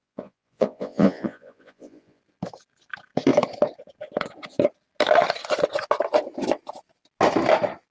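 Trading cards and their cardboard packaging handled by hand: irregular rustling, sliding and tapping in scattered short bursts, busiest in the second half.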